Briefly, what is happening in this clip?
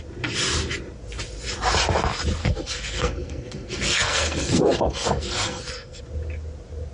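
Sheets of 12 by 12 patterned scrapbook paper being slid and flipped over on a desk.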